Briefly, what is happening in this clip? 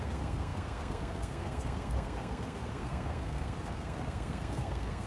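A steady, even hiss like rain, with a few faint ticks.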